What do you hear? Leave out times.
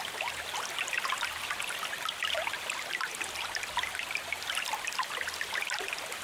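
Creek water flowing and babbling steadily, with many small splashes.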